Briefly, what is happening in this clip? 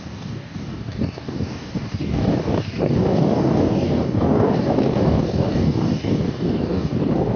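Wind buffeting a phone's microphone.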